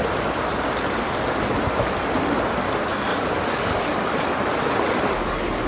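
Shallow river rushing steadily over stones, with one sharp click near the end.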